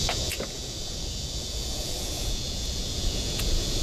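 Wire strippers snipping and pulling the insulation off a red wire: two sharp clicks about half a second in and a fainter one near the end, over a steady background hiss and low rumble.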